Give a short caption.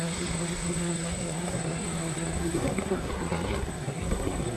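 DJI Phantom quadcopter's motors and propellers buzzing steadily while it hovers, heard from the camera mounted on the drone itself; the pitch wavers slightly as the motors adjust.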